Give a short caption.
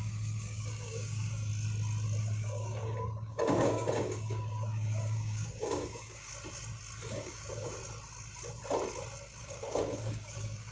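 JCB tracked excavator's engine running steadily as its bucket pushes through brush and small trees. There are several bursts of crashing and crackling from vegetation and branches giving way.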